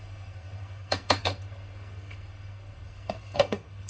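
Kitchen utensils knocking on a plastic blender jar as yogurt is spooned in and the lid is fitted: three quick clicks about a second in and three more near the end, over a low steady hum.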